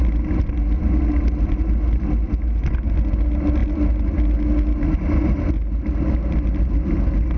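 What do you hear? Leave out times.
Wind buffeting the microphone of a camera riding on a mountain bike during a fast road descent: a loud, steady, deep rumble of rushing air that does not let up.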